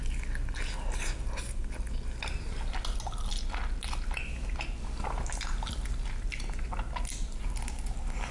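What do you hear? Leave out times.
Close-miked biting and chewing of a breakfast burrito in a flour tortilla: many short wet mouth clicks and smacks in an uneven run.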